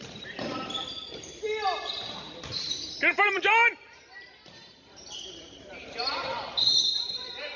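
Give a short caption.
A basketball being dribbled and bouncing on a hardwood gym floor, a string of short knocks, with players' and spectators' voices shouting and echoing in the large gym.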